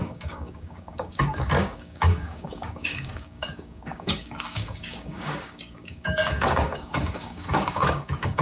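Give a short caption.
Spoons clinking and scraping against glass soup bowls at irregular moments, with mouth sounds of eating soup and bread.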